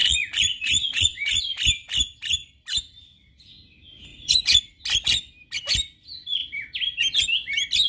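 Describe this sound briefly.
Male Javan myna (jalak kebo) singing in bursts of fast, chattering chirps mixed with sharp clicks.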